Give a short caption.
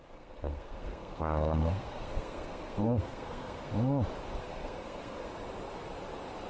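Steady rush of a fast-flowing river current.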